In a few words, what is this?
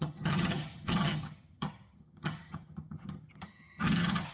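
power wrench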